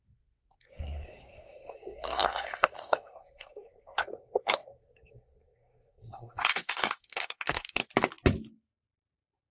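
A car tyre rolling over and crushing small objects, crunching and crackling with sharp snaps. There are two bursts, one starting about a second in and another about six and a half seconds in.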